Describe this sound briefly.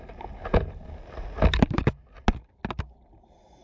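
Water sloshing and gurgling around a diving camera.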